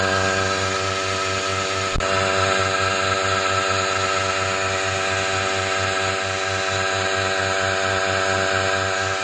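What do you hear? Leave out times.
Vacuum pump of a single-bucket milking machine running with a steady mechanical hum.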